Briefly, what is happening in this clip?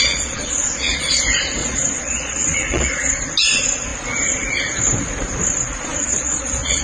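Forest ambience: a steady high-pitched insect drone, with short bird chirps now and then.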